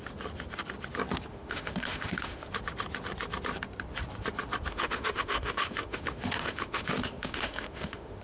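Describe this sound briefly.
Rotary cutter blade rolling and pressing through thick water buffalo leather along a ruler: a dry, crackling scratch made of many irregular clicks.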